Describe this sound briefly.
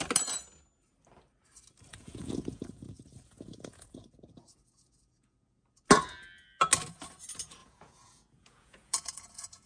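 Cooked beets being tipped and scooped from a pot into a stainless steel bowl: clinks and clatter of metal and beets landing, in several bursts, with a softer scraping stretch in between.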